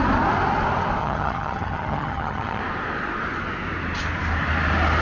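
Road traffic: tyre and engine noise of a passing car fading away, then another vehicle approaching and growing louder near the end.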